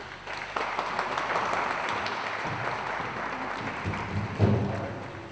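Audience clapping in a hall, swelling about half a second in and fading near the end. A low thud comes about four and a half seconds in.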